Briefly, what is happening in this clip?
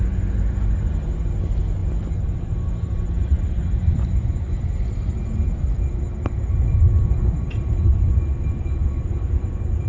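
EMD GP9R diesel locomotive slowly shoving a boxcar, a steady low engine rumble with a few sharp clanks from the wheels and couplers.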